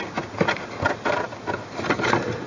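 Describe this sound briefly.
New pleated paper cabin pollen filter being handled and slid into its plastic housing.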